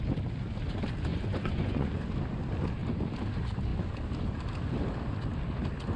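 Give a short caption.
Wind buffeting the action camera's microphone while riding a mountain bike, a steady heavy rumble with frequent small clicks and rattles over it.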